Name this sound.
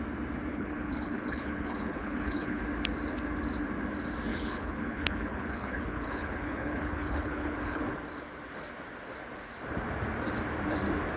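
cricket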